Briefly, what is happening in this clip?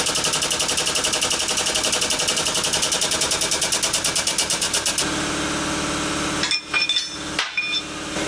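Air-over-hydraulic jack of a 20-ton shop press pumping, a loud rapid chatter as it drives the press brake punch down to bend steel bar.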